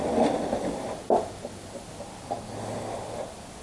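Fiberglass aircraft nose bowl sections being handled by hand: faint rubbing and shifting, with one sharp knock a little over a second in.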